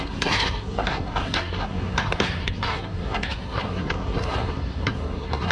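Busy street noise: a steady low traffic rumble with frequent short clicks and knocks.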